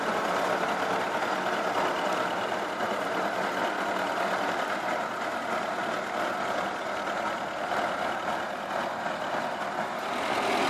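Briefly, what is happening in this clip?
Turbocharged T-40 tractor's diesel engine running steadily while it drives a rear-mounted PTO rotary tiller through the soil.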